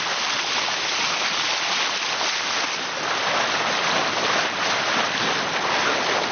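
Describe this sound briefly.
Wind buffeting the microphone over the rush and splash of water past the hull of a small boat under way at sea, a loud, unsteady hiss throughout.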